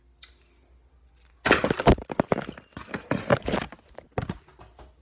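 A burst of loud knocks, clatter and rubbing right at the microphone, starting about one and a half seconds in and lasting a couple of seconds, then a few scattered knocks: something fumbled or knocked about in a mishap.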